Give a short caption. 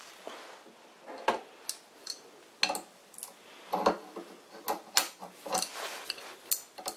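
A wrench clinking on the hex of a lathe headstock's oil cup as the cup is unscrewed from its bearing cap: a scattering of sharp metallic clicks and taps.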